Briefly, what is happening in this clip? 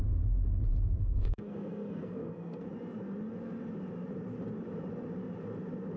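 A car driving.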